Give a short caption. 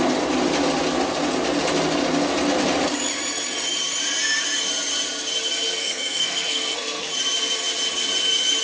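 A 1989 Delta bandsaw on its worn, cracked original rubber tires runs under power.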